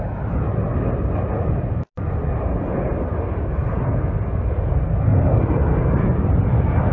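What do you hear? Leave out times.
Large helicopters' turbines and rotors growing steadily louder as the aircraft come in and settle on the grass.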